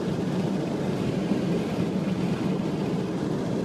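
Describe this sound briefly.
Steady road noise of a car driving on a highway, tyre and engine hum heard from inside the cabin.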